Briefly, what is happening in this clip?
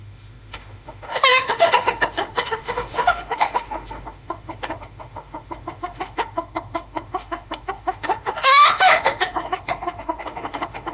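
Yellow Leg Hatch gamefowl chickens on a roost clucking in runs of short repeated notes.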